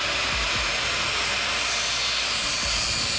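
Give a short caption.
Electric chop saw with a fine-tooth blade running at full speed and cutting through 1/16-inch aluminum angle.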